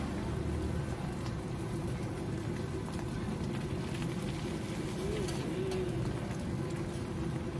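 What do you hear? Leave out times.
Steady low rumble of a busy street food stall, with indistinct voices in the background, while eggs fry on a large flat griddle.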